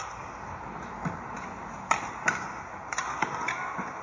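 Sharp, irregular taps of a badminton shuttlecock and rackets, with a brief rubber shoe squeak on the court mat, over a low steady arena murmur.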